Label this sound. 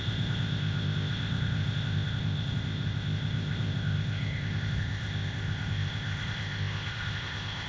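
tractor engine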